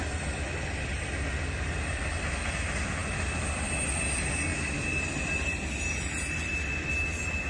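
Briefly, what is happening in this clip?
Freight train rolling past: a steady rumble of the cars on the rails, with thin, high wheel squeals now and then.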